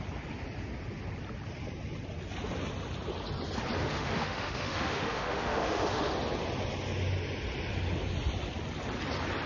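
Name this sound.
wind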